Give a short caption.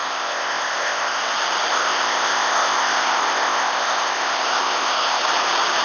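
The Afon Artro in spate after heavy rain, rushing over rocks in white-water rapids.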